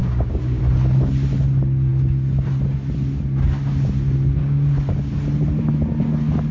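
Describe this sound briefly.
A small fibreglass fishing boat's motor running steadily under way, with water rushing along the hull and wind on the microphone.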